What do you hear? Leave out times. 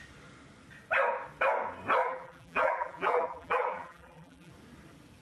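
A dog barking at foil party balloons.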